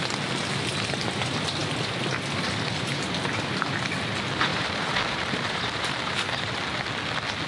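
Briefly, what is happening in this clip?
Steady rain falling: a dense, even hiss of rain with scattered sharper drop hits.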